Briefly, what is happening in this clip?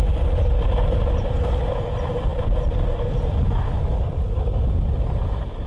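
Longboard wheels rolling fast on asphalt, a loud steady rumble mixed with wind buffeting the microphone.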